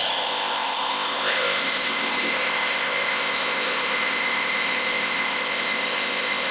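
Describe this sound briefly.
Kobalt cordless drill boring an 11/32-inch bit through a metal fitting clamped in a vise: the motor whine rises as it spins up, runs steady while cutting.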